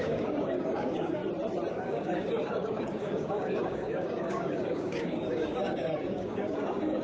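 Many people talking at once in an indistinct, steady hubbub of chatter. It starts abruptly after a split-second dropout.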